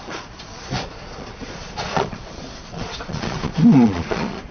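Cardboard box and plastic packaging handled: scattered scrapes, knocks and rustles as an air compressor is worked out of its box, with a louder, short pitched rubbing sound about four seconds in.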